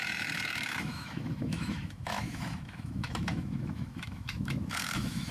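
Pit-crew power tool, most likely an impact wrench on the dirt bike's wheel axles, running in a loud burst of about a second at the start and a shorter one near the end. Several sharp clanks of tools and parts come in between, over a steady low rumble.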